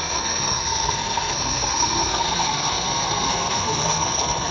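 Model diesel locomotive running past at speed, hauling a train of loaded ballast wagons: a steady engine-like drone with a faint steady whine.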